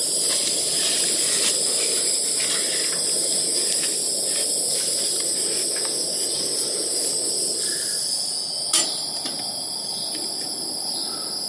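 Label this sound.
ambience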